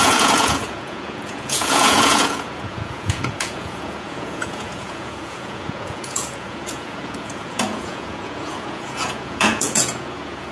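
Gulab sewing machine stitching in two short runs of about a second each, then stopping. Scattered light clicks follow, with a quick cluster of sharp clicks about nine seconds in.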